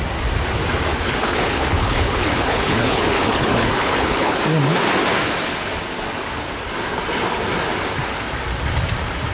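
Steady rushing noise of ocean surf and wind on the microphone, swelling for a few seconds around the middle. A short vocal sound about halfway through.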